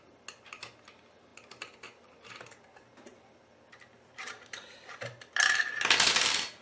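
Small metal screws and a thin metal tool clicking and tapping against the plastic base of a CCTV bullet camera as the screws are set in place. Near the end comes a louder scraping rasp of about a second, metal working against the plastic mount.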